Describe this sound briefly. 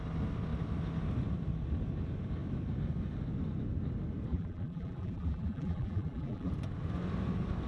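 2018 Polaris Ranger XP 1000's twin-cylinder engine running under load as the UTV drives through snow, heard from inside the cab.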